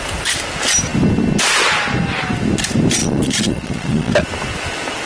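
A Winchester 94 Trapper lever-action rifle in .44 Remington Magnum fires one loud shot about a second in, just after the fading end of the previous shot. Several short, sharp metallic clicks come before and after it, from the lever action being worked.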